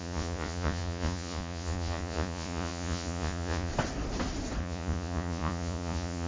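Cab ride on the footplate of a GWR Collett 0-6-0 goods steam locomotive under way: a steady rumble of the engine and wheels with frequent irregular knocks and clatters from the cab and rail joints, over a faint hiss.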